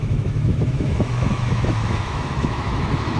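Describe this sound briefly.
Yamaha R3 parallel-twin motorcycle engine running at low road speed.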